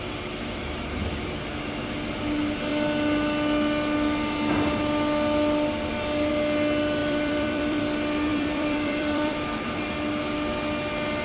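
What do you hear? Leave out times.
Four-head ATC CNC wood router machining MDF panels: a steady high whine from the spindles over a dense rushing noise.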